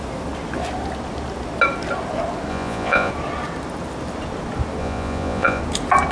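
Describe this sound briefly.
Chopsticks clinking against porcelain rice bowls during a meal: about six light, spread-out clinks, each with a short ring.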